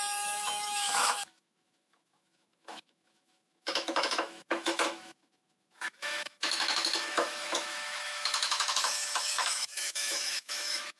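A cordless screwdriver runs for about a second and a half, driving a screw into the wooden bench frame, then stops. After a short silence, wooden boards and slats knock and clatter in irregular bursts as they are handled and laid on the frame.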